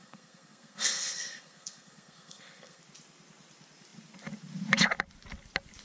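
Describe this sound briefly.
A Pembroke corgi sniffing at a fidget spinner on a hard floor.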